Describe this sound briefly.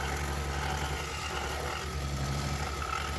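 Woodstar SD 16 scroll saw running steadily, its blade reciprocating as it cuts along a pattern in a pine board.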